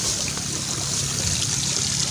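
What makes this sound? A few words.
running water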